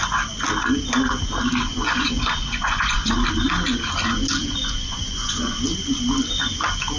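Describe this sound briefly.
Mukbang eating sounds, wet chewing and crunchy clicks, playing through a laptop speaker. A steady high insect trill runs underneath.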